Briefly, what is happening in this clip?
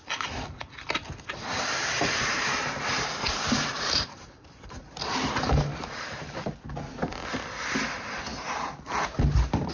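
Packaging being handled: rustling and scraping.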